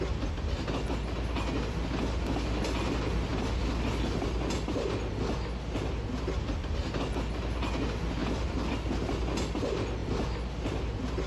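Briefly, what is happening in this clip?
Norfolk Southern freight train's tank cars rolling past, steel wheels clacking over the rail joints in a steady stream of clicks over a continuous low rumble.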